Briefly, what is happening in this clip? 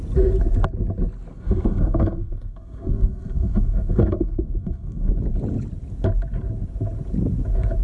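Wind rumbling on the microphone and water sloshing against a sit-on-top kayak's plastic hull on open sea.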